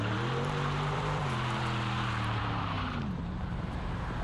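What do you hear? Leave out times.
2006 Ford Mustang GT's V8 revving up hard on a launch while the rear tyres spin and squeal with smoke, a wheelspinning fishtail start. The revs climb, hold.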